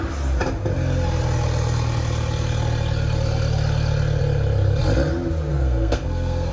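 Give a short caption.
Mini Cooper engine running at idle, heard right at its twin centre exhaust tips.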